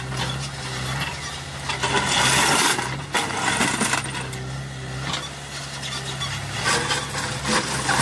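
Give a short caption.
JCB 3DX backhoe loader's diesel engine running steadily while broken stone clatters in repeated bursts as the bucket digs into the rock pile and dumps loads into a tractor trolley.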